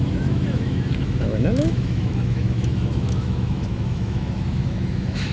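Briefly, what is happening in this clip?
A car engine idling steadily close by, with people talking in the background and a few faint knocks.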